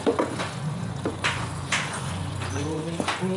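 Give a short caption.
Wooden spatula stirring and scraping creamy tofu sisig in a frying pan, with repeated sharp knocks against the pan, over a steady sizzle of the dish frying.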